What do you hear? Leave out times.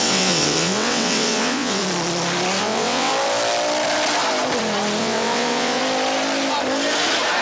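Rally car engine pulling hard.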